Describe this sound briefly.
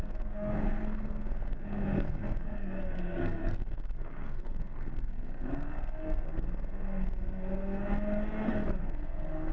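BMW 318iS rally car's four-cylinder engine revving hard under full acceleration, heard from inside the cabin. Its pitch climbs repeatedly through the gears, with a short dip at each gear change.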